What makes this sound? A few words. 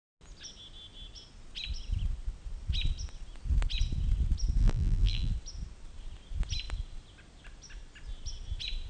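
songbirds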